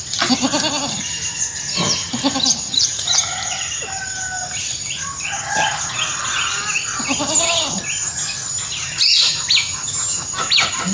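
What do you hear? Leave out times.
Farmyard animal calls at intervals, goats bleating and chickens calling, with a few short, sharp calls standing out.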